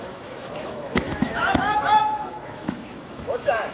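Raised voices shouting from around a grappling mat, one high, strained call held for about a second near the middle, over a low hall murmur. A few sharp thumps come about a second in.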